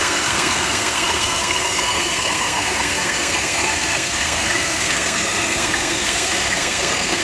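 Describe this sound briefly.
Band saw running steadily, its blade cutting a curve through a thick block of wood.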